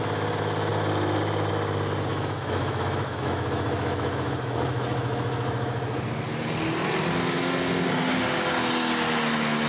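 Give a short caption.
Turbocharged diesel engines of pro stock pulling tractors at full throttle, each dragging a weight-transfer sled, with a high turbo whistle over the engine. The engine pitch sags and wavers as the sled loads it down.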